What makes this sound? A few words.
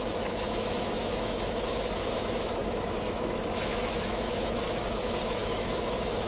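spray gun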